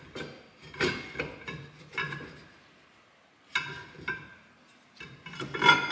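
Rear brake drum of a Fox-body Ford Mustang being worked by hand onto the hub over the shoes, clinking and clanking in a string of short metallic knocks with a brief ring. A louder cluster of clanks comes near the end.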